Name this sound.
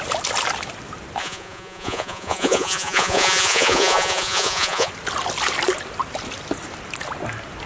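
water splashing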